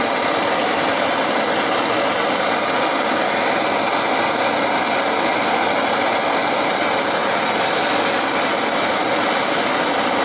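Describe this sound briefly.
Propane torch flame burning steadily as a screwdriver's steel shank is heated red hot for bending into a hook.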